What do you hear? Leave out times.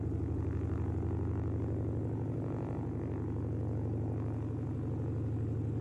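Douglas SBD Dauntless's Wright R-1820 Cyclone nine-cylinder radial engine running steadily at low power while the plane taxis, with its propeller turning.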